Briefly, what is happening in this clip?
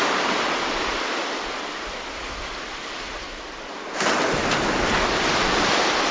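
Sea surf: waves washing in as a swelling and fading hiss.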